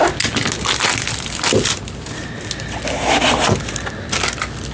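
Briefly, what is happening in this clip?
Plastic wrap crinkling and tearing off a Topps Dynasty card box, mixed with sharp knocks of the cardboard boxes being handled and set down.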